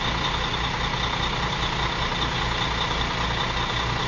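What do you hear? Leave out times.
Truck engine sound running steadily with an even low throb.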